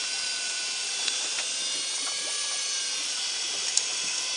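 Electric fishing reel motor whining steadily as it winds a hooked cod up from deep water under load, with a few faint clicks.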